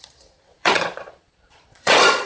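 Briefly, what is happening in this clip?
Kitchenware being knocked and set down during cooking.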